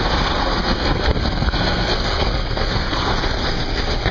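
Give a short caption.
Suzuki V-Strom 650's 645 cc V-twin engine running at a steady cruise, under dense, steady wind and road noise.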